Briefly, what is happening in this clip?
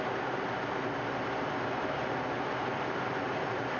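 JR Central 373 series electric multiple unit standing at the platform, its onboard equipment giving a steady whirring hum.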